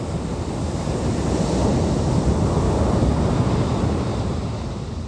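Ocean surf on a sand beach: a wave breaks and washes in, swelling about one and a half seconds in and fading near the end, with wind buffeting the microphone.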